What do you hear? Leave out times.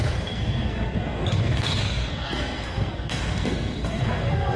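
Badminton rallies: sharp taps of rackets striking shuttlecocks, many of them at irregular intervals, over a background of players' voices in a large gym hall.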